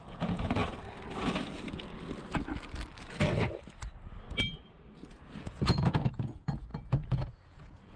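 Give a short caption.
Hands rummaging through a curbside recycling bin: plastic bags and bottles crinkling and rustling, with many sharp knocks and clinks of containers being moved about.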